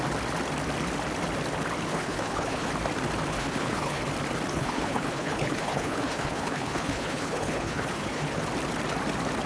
七腳川溪, Ji'an Township - The sound of water streams
The sound of water streams, The weather is very hot
Zoom H2n MS+ XY
Ji-an Township, 慶豐十一街294巷16號